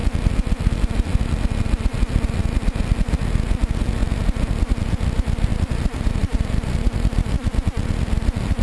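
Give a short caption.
Powered paraglider trike's engine and propeller running steadily in flight, with heavy wind buffeting on the microphone.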